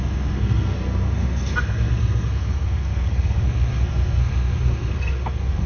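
Vehicle engine running steadily with a deep, low rumble.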